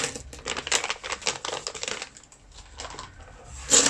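Coins tipped out of a zippered fabric pouch and handled on a tabletop: a run of light clicks and rustles that thins out about two seconds in, with a short rustle near the end.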